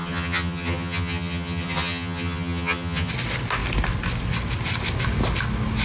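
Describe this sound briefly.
Paper dragon puppet being worked by hand: faint, irregular crisp clicks and rustles of folded paper as its parts are moved to make the eye blink. A low steady hum underneath.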